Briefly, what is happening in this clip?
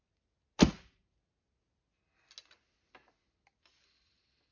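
A traditional recurve bow shot with a thumb-ring release.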